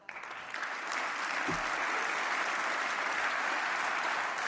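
Audience applauding, breaking out just after the start and swelling into steady clapping.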